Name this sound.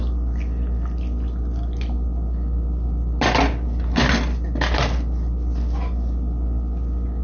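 pot and lid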